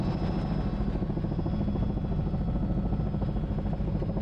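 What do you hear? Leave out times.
Helicopter engine and rotor running steadily in flight, a loud continuous drone with a low hum.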